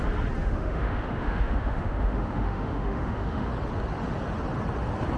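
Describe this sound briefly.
City street ambience: a steady low rumble of passing road traffic.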